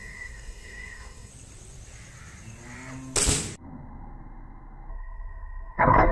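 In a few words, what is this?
air rifle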